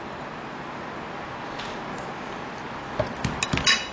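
A metal spoon and a bowl set down on a ceramic plate and tabletop: a quick run of clinks and knocks near the end, over a steady room hiss.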